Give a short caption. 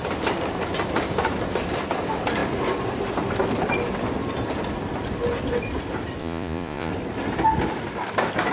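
Small electric tramway locomotive and a tower wagon rolling over tram track, wheels clattering and clicking over rail joints and points.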